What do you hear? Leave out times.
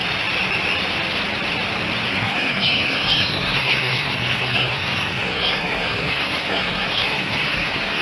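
Outdoor ambience.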